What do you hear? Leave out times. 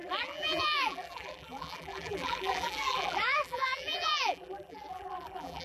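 A group of children shouting and calling out.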